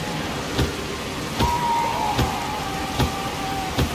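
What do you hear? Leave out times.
Ambient background track.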